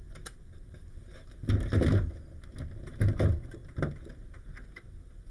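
Handling noise from a 2GIG GC3 plastic touchscreen alarm panel: small clicks as a USB stick is plugged into its top slot, and two louder knocks, about one and a half and three seconds in, as the panel is put back on its wall bracket.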